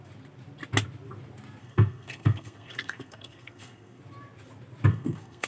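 Knife cleaning a small fish by hand: faint wet scraping and squishing, with about five sharp clicks scattered through.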